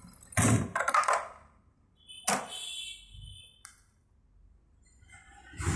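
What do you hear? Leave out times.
Reece S105 buttonhole machine standing still: a few sharp metal clunks and clicks.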